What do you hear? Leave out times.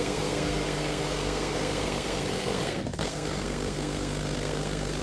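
Sustained automatic fire from the firing line, with vehicle-mounted rotary miniguns running as one continuous buzz at an even level.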